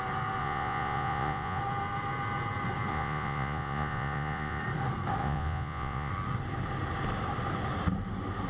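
Sport motorcycle engine running at high revs at a steady pitch while riding at speed, with a heavy rush of wind noise underneath.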